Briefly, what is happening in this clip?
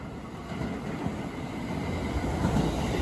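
JR West 521 series electric multiple unit passing close by on the track, with a few sharp clicks from the wheels on the rails.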